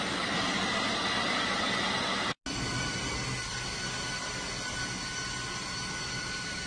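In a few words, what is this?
carpet extractor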